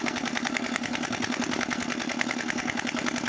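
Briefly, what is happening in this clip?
Petter PH1 single-cylinder air-cooled diesel stationary engine running steadily with an even, rapid firing beat.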